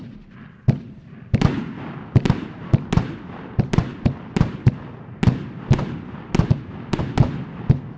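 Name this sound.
firework cake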